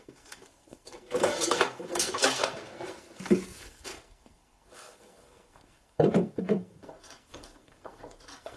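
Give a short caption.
Clanking and clattering of metal tools and equipment in irregular bursts.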